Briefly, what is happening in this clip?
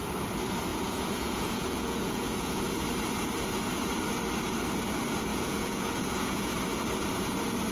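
Bucher Municipal V65 truck-mounted road sweeper working: a steady, loud rushing of its engine and suction fan, with the gutter brush scrubbing the road surface.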